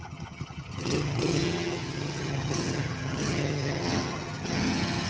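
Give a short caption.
Small motorcycle engine. It putters unevenly at a low idle.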